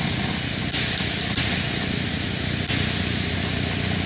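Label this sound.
computer mouse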